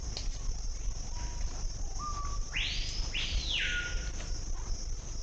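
A bird call about halfway through: a short flat note, then a swift sweep up to a high pitch and back down, lasting about a second. A steady high hiss runs underneath.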